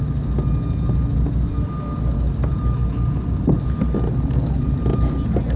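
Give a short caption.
Race-car engines from a nearby motor race running as a steady low rumble.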